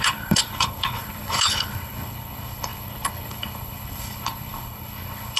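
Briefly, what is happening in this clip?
Sharp metal clicks and ticks from a white-handled hand cutter working the too-long end of a screw that pins a shovel handle in its socket.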